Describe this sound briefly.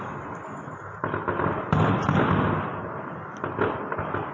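Aerial firework shells bursting.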